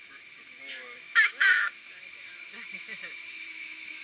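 Steady whine of a zipline trolley running along the steel cable as a rider comes in, its pitch drifting slowly lower. Two short, loud, wavering cries cut in about one and a half seconds in.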